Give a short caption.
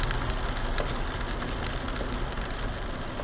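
Steady road noise heard from inside a car driving on a wet road in the rain, with tyre hiss and engine mixed with rain on the windshield.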